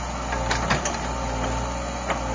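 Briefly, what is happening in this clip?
Caterpillar backhoe loader's diesel engine running steadily under load while the backhoe digs, with irregular clanks and knocks of the bucket striking rock and soil.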